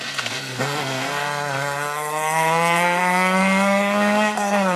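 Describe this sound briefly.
Škoda Favorit rally car at full throttle, its engine revving up through the gears with a drop in pitch at each shift. It is heard on several separate passes, each cut off abruptly.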